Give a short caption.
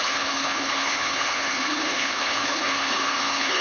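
Handheld electric hair dryer running continuously, a steady rush of blown air over a constant motor hum.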